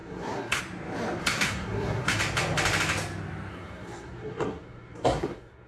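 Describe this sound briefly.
Mazda Miata 1.6-litre four-cylinder being cranked over by the starter for the first time after a head rebuild.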